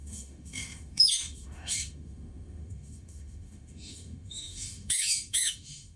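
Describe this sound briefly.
Indian ringneck parakeet calling: a run of about a dozen short, shrill calls with sweeping pitch.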